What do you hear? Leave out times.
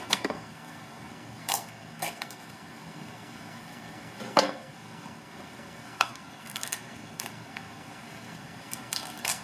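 Snow crab being cut apart with a kitchen knife on a wooden board and its shell pulled off by hand: scattered sharp cracks and clicks of blade and shell.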